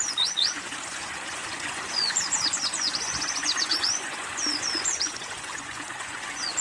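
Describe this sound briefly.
Steady running water of a stream trickling and splashing.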